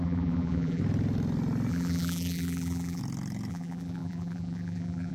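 A motor vehicle's engine running close by as it passes on the street, a steady hum loudest about half a second in, with a hiss that falls in pitch around two seconds in.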